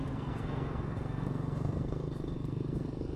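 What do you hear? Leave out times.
A motor vehicle engine running steadily and loudly, with a constant low hum.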